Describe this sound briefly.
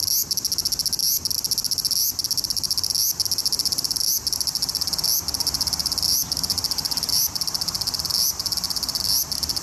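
Large brown cicada (aburazemi) singing at close range.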